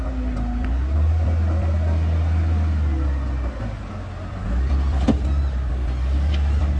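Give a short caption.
Wheel loader's diesel engine running under load as it lifts a full bucket of soil and tips it into a dump truck, its note swelling and easing.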